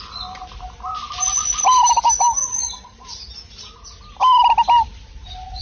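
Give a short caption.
Zebra dove (perkutut) of the local pulanggeni type cooing over and over.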